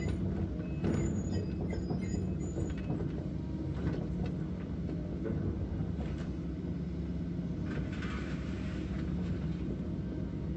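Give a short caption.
Link-Belt 160 excavator's diesel engine running steadily while it tears down a wooden house.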